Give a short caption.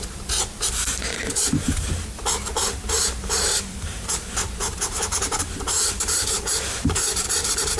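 Pencil sketching on the paper of a sketchbook, close to the microphone: a continuous run of quick, light scratching strokes.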